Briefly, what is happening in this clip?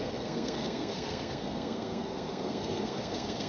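Steady low rumble and water wash of a two-masted schooner moving under power with its sails furled.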